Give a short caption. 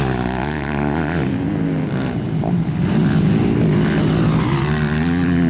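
Motocross bikes racing on a dirt track, their engines revving up and dropping again and again as the riders accelerate and shift gears.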